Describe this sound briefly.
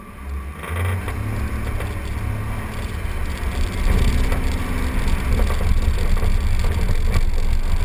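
A 2012 Jeep driving on dirt and gravel, heard from a hood-mounted camera as a steady low rumble of wind and road noise on the microphone.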